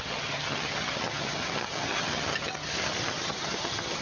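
Steady rain falling, with a few light clicks about two and a half seconds in.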